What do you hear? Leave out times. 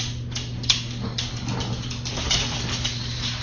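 Dog claws clicking and tapping irregularly on a hardwood floor as the dogs move about, over a low steady hum.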